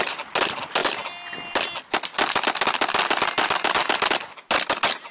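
Several handguns firing at once: a rapid, overlapping string of shots in the middle that thins to separate shots near the end.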